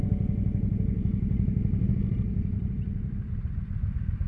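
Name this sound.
motorcycle engine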